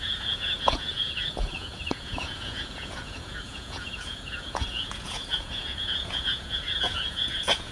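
Frogs calling in a continuous chorus, a high fluttering trill, with a few faint clicks and knocks.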